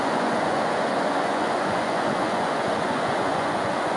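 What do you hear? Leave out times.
Low waves breaking and washing up over wet sand: a steady rushing surf.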